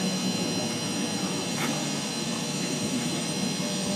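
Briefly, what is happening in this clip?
Indoor arena ambience: a low, steady background of spectators in the stands with a constant electrical hum.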